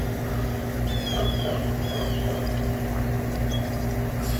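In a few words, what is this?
dog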